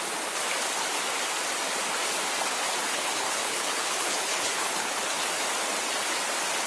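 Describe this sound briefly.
Steady rain falling: an even hiss with no single drops or thunder standing out.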